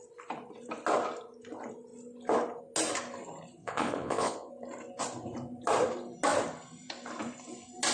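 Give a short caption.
Raw chicken pieces going into green masala frying in an aluminium kadai, with wet sizzling and squelching.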